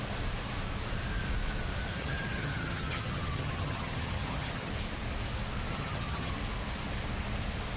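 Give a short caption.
Steady rain falling on pavement and other hard surfaces, an even hiss with fine scattered drop ticks, recorded binaurally.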